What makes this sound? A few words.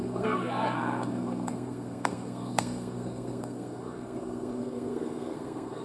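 hum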